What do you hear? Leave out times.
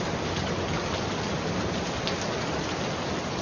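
Heavy rain falling steadily on wet paving: an even hiss of rain with scattered drop ticks.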